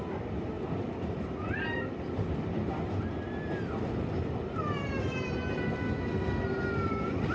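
R188 subway train pulling out of an elevated station: a steady running rumble with several squeals of shifting pitch on top, the longest starting about four and a half seconds in and lasting some two and a half seconds.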